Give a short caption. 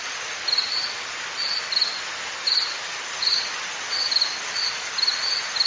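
Crickets chirping.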